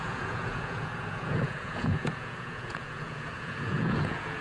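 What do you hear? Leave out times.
Steady street traffic noise heard through a motorcyclist's helmet camera, with several short knocks and bumps as the fallen motorcycle is handled and lifted.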